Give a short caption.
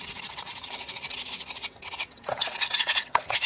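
Green scouring pad scrubbing rusted rifle parts in a basin of soapy water, in runs of rubbing strokes broken by brief pauses.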